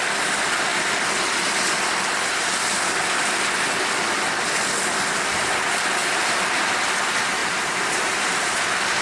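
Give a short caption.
Choppy waves washing and splashing against a rock jetty in a stiff wind.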